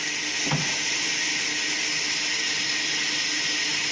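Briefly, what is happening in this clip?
Sawmill band saw running steadily with a high, continuous whine.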